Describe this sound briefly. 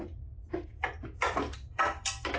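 Hand disassembly work on a dirt bike.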